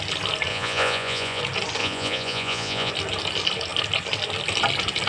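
Chicken curry simmering and sizzling in an aluminium pot on the stove: a steady hiss with many fine crackles.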